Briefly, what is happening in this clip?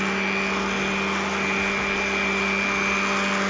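Anex electric countertop blender running steadily at constant speed, blending a thick mixture of chikoo (sapodilla), sugar and fresh cream.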